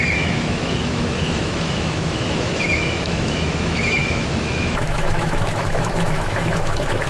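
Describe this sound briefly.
Outdoor nature ambience that changes abruptly several times. Small birds chirp repeatedly over a steady wash of trickling water.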